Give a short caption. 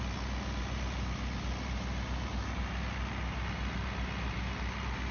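New Holland Dabung 85 tractor's 85 hp four-cylinder diesel running steadily under load, driving a wheat straw chopper through its PTO shaft. The chopper adds a steady rushing noise over the engine.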